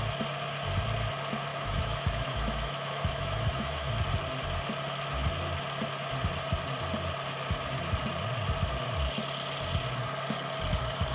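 Honda City's four-cylinder engine idling steadily, heard from underneath the car beside the oil pan and a freshly fitted oil filter, running after an oil and filter change.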